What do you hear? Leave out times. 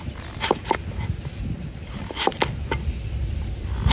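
A cleaver chopping through a firm vegetable onto a thick wooden chopping block: a handful of sharp knocks at irregular intervals, some in quick pairs.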